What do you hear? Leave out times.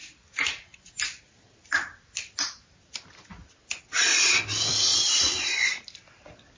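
A string of short, sharp clicks and snaps.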